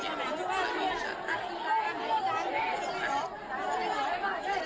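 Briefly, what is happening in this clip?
A crowd of many people talking over one another, a steady mass of overlapping voices.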